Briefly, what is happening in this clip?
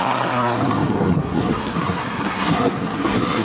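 Engine of a Toyota Tom's 83C replica Group C race car revving up and falling back again and again through a gymkhana run.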